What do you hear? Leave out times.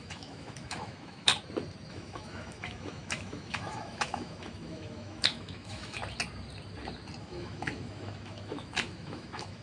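Close-miked chewing of fatty pork curry and rice, with wet lip smacks and irregular sharp mouth clicks.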